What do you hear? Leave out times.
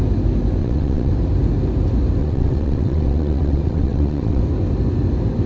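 Steady cabin noise inside an Airbus A320-214 during descent: a deep, even rumble of airflow and the CFM56 turbofan engines, with a faint steady hum on top.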